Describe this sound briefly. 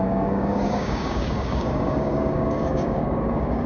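Steady background hum of distant engine noise.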